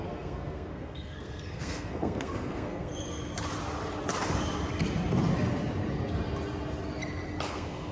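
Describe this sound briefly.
Badminton rally.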